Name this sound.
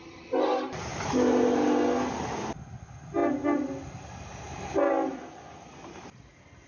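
train horn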